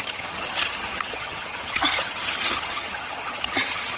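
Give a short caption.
Shallow stream trickling over rocks, with frequent sharp clicks and knocks of stones and dry sticks being handled on a gravel bank.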